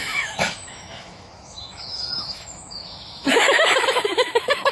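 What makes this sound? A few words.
dog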